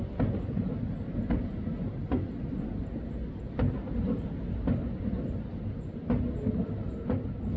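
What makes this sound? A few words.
fireworks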